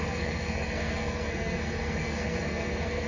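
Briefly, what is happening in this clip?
Heavy rain with a constant low machine hum beneath it, both steady and unbroken.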